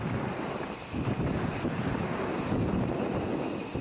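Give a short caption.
Mountain bike descending a dirt downhill trail at speed, heard from a camera riding along with it: continuous rattling and knocking of the bike over bumps, tyre noise on dirt and wind rushing over the microphone.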